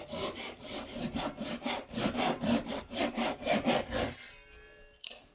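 Japanese double-edged pull saw (ryoba) crosscutting hardwood by hand with quick, even strokes, about four a second. The sawing stops about four seconds in, and a single knock follows near the end.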